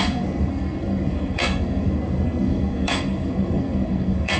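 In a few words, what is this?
metronome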